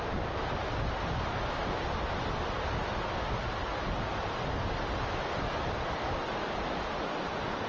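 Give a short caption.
Falling water of a 120-metre waterfall, loud and unbroken, with wind buffeting the microphone.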